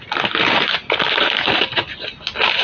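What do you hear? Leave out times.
Small metal rhinestone jewellery clasps being handled and set out on a soft mat.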